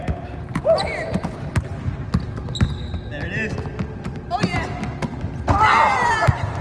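Basketballs being dribbled on a hardwood court in a large, empty arena: repeated, irregular bouncing thuds. Voices call out in between, loudest about five and a half seconds in.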